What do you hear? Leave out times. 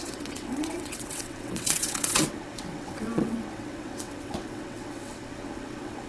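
Adhesive medical tape being peeled slowly off an IV practice pad.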